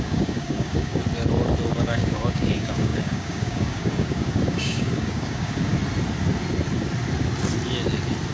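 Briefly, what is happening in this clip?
Steady engine and road noise of a small motor vehicle, heard from aboard as it drives along the street.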